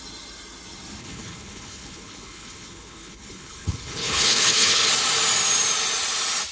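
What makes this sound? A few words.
steam locomotive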